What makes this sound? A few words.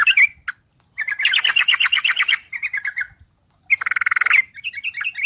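bulbul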